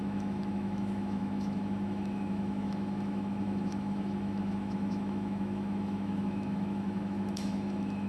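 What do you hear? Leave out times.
A steady low electrical hum from a household appliance, with scattered faint sharp clicks of an African grey parrot's beak cracking and husking seeds.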